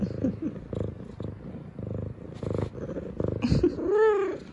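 F2 Savannah cat purring steadily while being stroked, giving one loud meow that rises and falls near the end.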